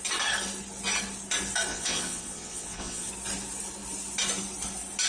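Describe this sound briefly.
Garlic, ginger, green onion and orange zest sizzling in olive oil in a stainless steel pan, with a utensil stirring and scraping against the metal in short clicks and scrapes.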